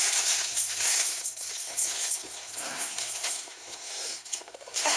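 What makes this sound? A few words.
wrapping paper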